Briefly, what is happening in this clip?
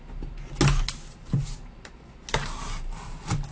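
Cardboard box being handled and opened by gloved hands: a handful of sharp knocks and scrapes of cardboard.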